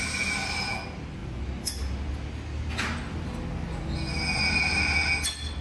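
High-pitched metallic squeal from machine-shop machinery over a steady low hum. It fades out for a few seconds midway, with a couple of sharp metal clanks, then returns, followed by another clank near the end.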